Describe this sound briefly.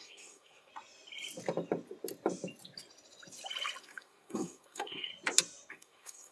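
Irregular splashes and drips of lake water as a man wading waist-deep moves and handles a fish.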